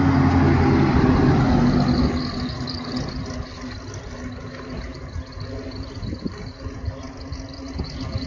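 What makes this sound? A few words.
car engine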